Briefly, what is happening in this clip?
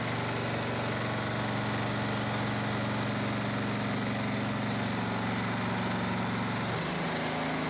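Kohler 16 hp OHV riding-mower engine running steadily without surging, its throttle held open by a tightened set screw so that it can no longer drop to a low idle.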